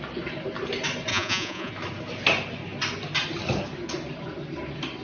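A scatter of short, light clicks and knocks from handling a PVC ceiling panel and tape measure on a tiled floor, the sharpest about halfway through.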